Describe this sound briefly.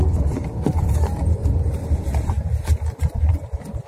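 Heavy low rumble of a car's engine and tyres heard from inside the cabin on a narrow mountain road, with short pitched sounds scattered through it and a brief lull shortly past the two-thirds mark.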